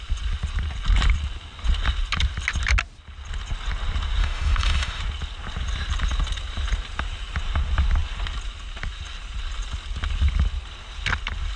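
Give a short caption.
Mountain bike descending a rough trail at race speed, heard from a camera mounted on the rider: continuous rattling of the bike and tyre noise over a steady low rumble.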